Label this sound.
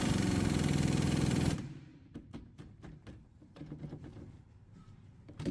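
impact wrench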